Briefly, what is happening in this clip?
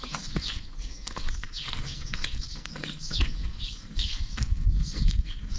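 Chickens chirping densely in quick, high peeps, with scattered knocks and handling noise.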